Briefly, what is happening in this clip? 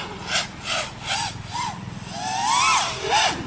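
FPV quadcopter's motors whining, the pitch rising and falling in quick arcs again and again as the throttle is punched and cut, in a high-rate PID tuning test flight.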